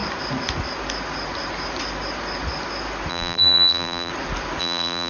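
Midea mini split indoor unit giving one short, high beep about three and a half seconds in, acknowledging a command from its remote control, over a faint steady hum.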